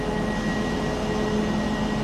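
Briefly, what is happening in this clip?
Steady mechanical hum from a Northern passenger train standing at the platform, its onboard machinery running with a few steady tones over an even hiss.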